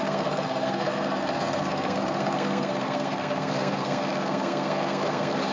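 End mill on a vertical milling machine cutting along the side of a metal workpiece, a steady pitched machining hum and whine as the table is fed slowly across by hand during a light 0.5 mm peripheral milling pass.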